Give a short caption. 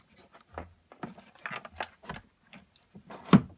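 Replacement batteries and their wire leads being handled and pushed into the plastic battery compartment of a portable PA speaker: irregular clicks, knocks and rustling.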